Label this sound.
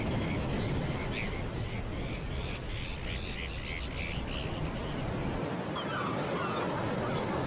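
birds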